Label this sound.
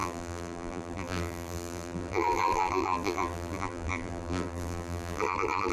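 toddler laughter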